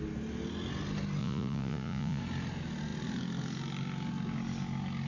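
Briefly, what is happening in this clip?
Suzuki Jimny's engine running steadily as the 4x4 creeps over a sandy off-road track, heard from inside the cabin.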